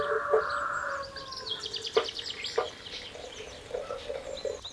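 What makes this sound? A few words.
rooster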